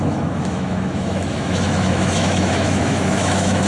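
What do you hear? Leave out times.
A 6x6 Dakar rally race truck's engine running hard under load as the truck drives past on dirt, loud and continuous across several shots, with pitch changing in steps.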